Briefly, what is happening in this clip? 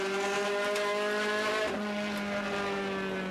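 Race car engine heard from inside the cockpit, revving up along a straight and easing off for a turn.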